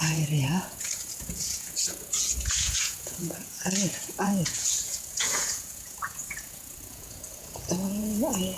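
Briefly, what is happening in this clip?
Knocks and clatter of cookware being handled.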